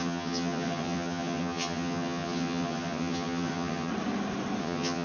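A steady low background hum, with four light clicks as a cardboard phone box is handled and turned in the hands.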